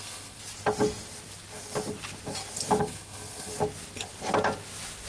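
Collet chuck on its cast backplate being turned by hand to unscrew it from a Myford ML7 lathe spindle nose: short metallic clicks and rubbing, about one a second, each with a brief ring.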